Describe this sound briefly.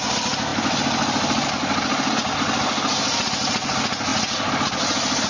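Stationary single-cylinder diesel engine running steadily, driving a homemade table circular saw with its blade spinning.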